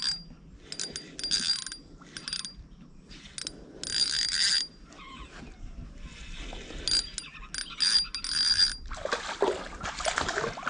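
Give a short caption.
Spinning reel cranked in short bursts.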